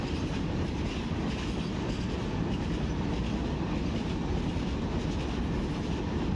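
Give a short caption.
A train rolling past at close range: a steady rumble with wheels clattering over the rail joints.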